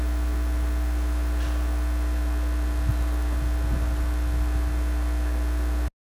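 Steady electrical mains hum with no other sound, cutting off abruptly into dead silence about six seconds in.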